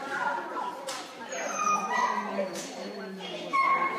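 Dog yipping and whining in short high calls, with a louder yelp near the end.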